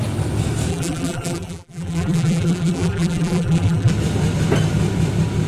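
JCB backhoe loader's diesel engine running steadily under work, a low continuous hum, cut off briefly about one and a half seconds in before it carries on.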